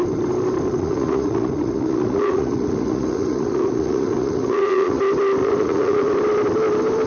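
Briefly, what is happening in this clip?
Pure stock race cars' engines running hard around a dirt oval, a loud steady engine note whose pitch rises and falls slightly as the cars circle.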